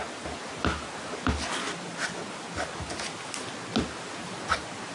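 Apple Pencil tip tapping on an iPad screen fitted with a paper-like screen protector: a handful of sharp, separate taps, the loudest about four seconds in.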